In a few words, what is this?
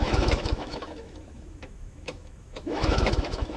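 lawnmower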